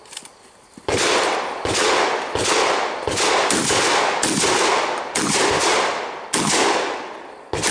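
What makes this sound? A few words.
shotgun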